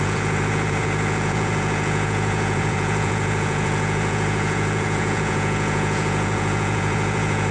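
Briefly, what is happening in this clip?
An engine aboard a fishing boat running steadily at idle, a constant low hum.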